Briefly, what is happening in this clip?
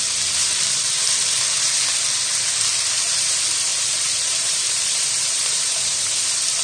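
Ginger-garlic paste frying in hot oil in a wok.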